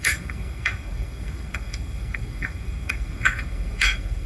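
Small plastic building-set pieces clicking as they are handled and pressed together, about ten scattered sharp clicks, the loudest near the start and in the last second.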